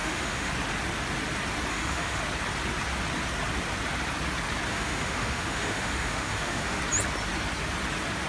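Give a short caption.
Steady outdoor background noise, an even hiss.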